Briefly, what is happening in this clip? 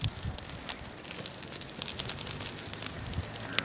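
Dry palm fronds crackling and snapping as they burn in an open fire.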